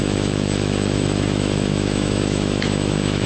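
Steady electrical hum and hiss in a pause between spoken lines, with no voice, and one faint short chirp about two and a half seconds in.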